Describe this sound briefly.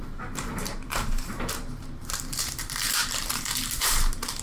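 Foil trading-card pack wrappers crinkling and being handled and torn open.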